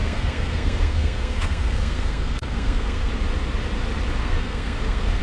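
Steady low rumble of a taxi's engine and road noise, heard from inside the car's cabin while it drives.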